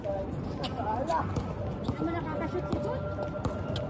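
A basketball bouncing on a hard outdoor court during play, a few sharp, irregularly spaced bounces, with players' voices calling out in the background.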